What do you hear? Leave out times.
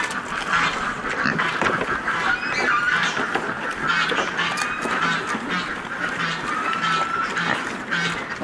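Pigs feeding at a trough.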